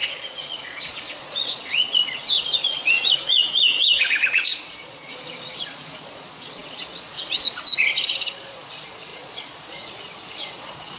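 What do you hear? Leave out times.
Wild songbirds singing and calling over one another, short whistled phrases and chirps with loud, rapid trills now and then.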